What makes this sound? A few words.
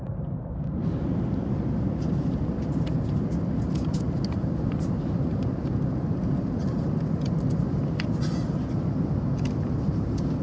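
airliner cabin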